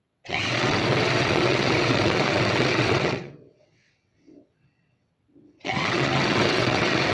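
Chauhan sewing machine stitching in two runs of about three seconds each, with a short pause between them while the fabric is repositioned. It is sewing the folded waistband of a churidar pajami.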